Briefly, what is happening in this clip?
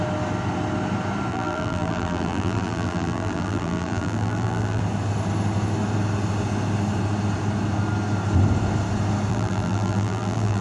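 BEML hydraulic mining excavator running close by.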